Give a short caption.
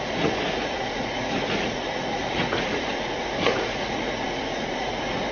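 Kitchen knife cutting oha leaves on a plastic tray: scattered sharp taps of the blade striking the tray, about ten of them and irregularly spaced, over a steady background rush.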